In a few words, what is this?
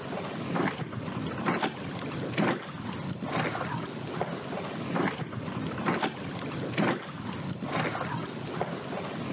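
water waves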